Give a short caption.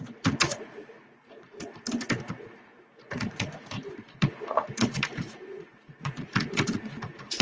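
Typing on a computer keyboard: short runs of rapid keystrokes with brief pauses between them.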